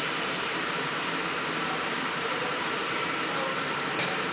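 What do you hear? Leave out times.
High-frequency plastic cutting and welding press running through a press cycle.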